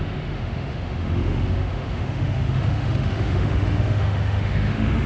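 Street traffic: a passenger jeepney's diesel engine runs close by as it drives past, over a steady low rumble of other vehicles.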